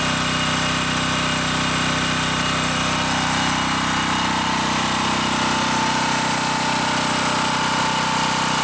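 Portable gasoline generator's 196cc single-cylinder engine running steadily at a constant speed.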